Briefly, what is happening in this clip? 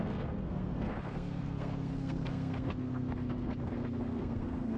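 Kawasaki sport bike's engine running at road speed from the rider's seat, its note slowly falling as the bike rolls off the throttle and slows.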